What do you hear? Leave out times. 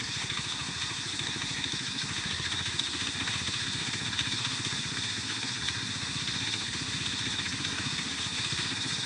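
An engine running steadily at an even speed.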